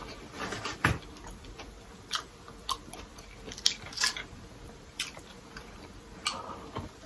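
A person chewing a mouthful of fish sandwich close to the microphone: quiet chewing with scattered short wet clicks and smacks of the mouth, the sharpest a little under a second in.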